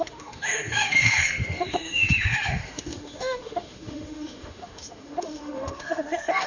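A rooster crowing once, about half a second in and lasting about two seconds, with chickens clucking around it.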